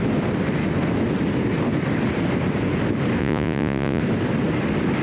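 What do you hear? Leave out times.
Steady road noise of a car cruising at highway speed, its tyres rolling on concrete freeway pavement: an even rumble and hiss that holds level with no breaks.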